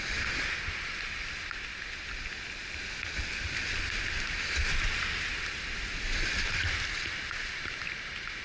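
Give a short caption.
Steady rush of high-water whitewater rapids heard from a kayak in the current, with frequent sharp splashes and knocks and a few louder surges as the boat drives through waves.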